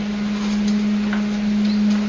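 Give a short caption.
Tree branches being sawn by hand, in runs of quick, even strokes with pauses and a few single knocks, over a steady low hum.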